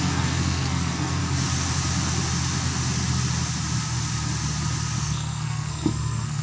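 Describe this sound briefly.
Motor grader's diesel engine running steadily as the grader drives away, growing gradually fainter.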